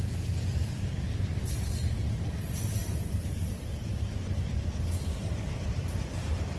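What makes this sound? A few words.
freight train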